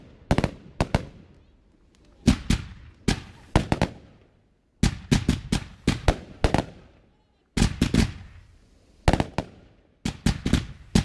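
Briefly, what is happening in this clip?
Fireworks going off: sharp bangs from shots launched from the ground and bursting overhead, in quick clusters with short pauses.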